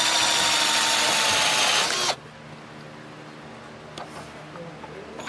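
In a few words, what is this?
drill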